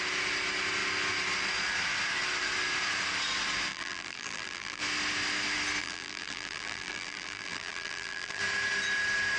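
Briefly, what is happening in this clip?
Steady hum of running factory machinery, with several held tones that swell and fade now and then.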